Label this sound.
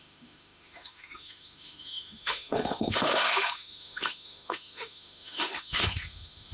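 water splashing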